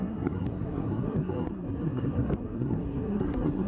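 Triumph motorcycle running at steady cruising speed, a constant engine drone under heavy wind rush and buffeting on the helmet-mounted microphone.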